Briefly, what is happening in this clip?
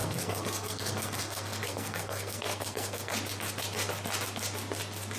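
Shaving brush working wet shaving-cream lather on the face: a faint, dense crackle and swish of bristles and bursting bubbles that keeps going throughout.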